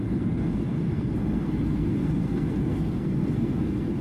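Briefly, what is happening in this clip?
Steady cabin noise inside a Boeing 737-800 in flight: a constant low rumble of rushing air and the CFM56 jet engines heard through the fuselage, unchanging throughout.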